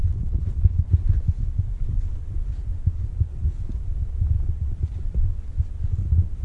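Wind buffeting the microphone in a low, uneven rumble, with a few faint clicks over it.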